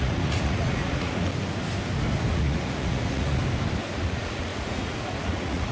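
Wind buffeting the camera's microphone: a steady rushing noise with an uneven, gusty low rumble.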